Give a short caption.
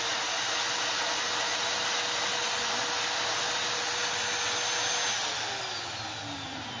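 Automatic magnetic drill motor running steadily with a whine while a stack annular cutter bores through stacked mild steel plates.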